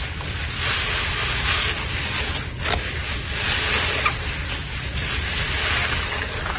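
Wet sponge being squeezed and kneaded in a basin of thick foamy paste of powdered cleanser and pine cleaner: squelching and sloshing that swells with each squeeze, about once a second.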